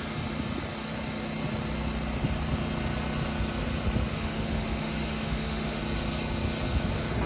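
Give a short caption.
Steady low rumble of a motor vehicle driving.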